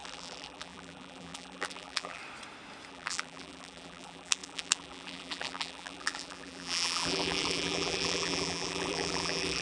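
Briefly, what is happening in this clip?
Single-burner camp stove handled with scattered light clicks and taps.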